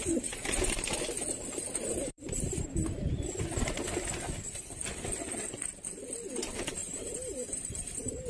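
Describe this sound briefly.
Several domestic pigeons cooing, with their repeated rising-and-falling coos overlapping.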